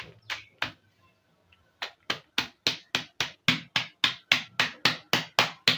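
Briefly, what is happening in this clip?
Wooden rolling pin pounding boneless chicken in a plastic zip-lock bag against a hard countertop.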